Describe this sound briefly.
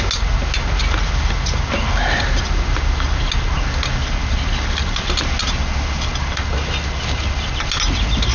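Irregular small metallic clicks and taps as the carburetor's float bowl and parts are handled and wiped by hand, over a steady low hum.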